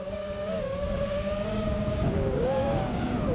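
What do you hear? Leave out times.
Racing quadcopter's electric motors whining, heard close from the drone's onboard camera, the pitch rising and falling as the throttle changes.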